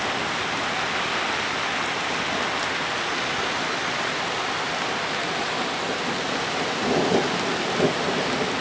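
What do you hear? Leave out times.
Steady rain falling during a thunderstorm, an even hiss.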